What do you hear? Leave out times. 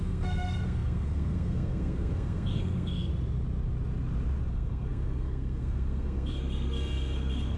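Steady low rumble of engine and road noise from a vehicle moving through town traffic, with vehicle horns honking.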